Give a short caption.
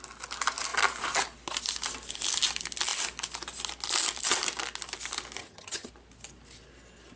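A trading card pack's foil wrapper being torn open and crinkled by hand.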